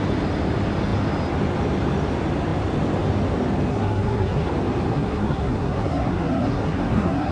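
Steady low rumble of an airport apron, with aircraft and ground-service machinery running, and a faint high whine that comes and goes.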